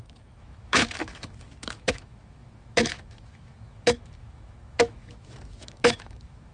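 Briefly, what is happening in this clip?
A bladed hand tool chops into a naturally curved log as it is hand-hewn into boat timber.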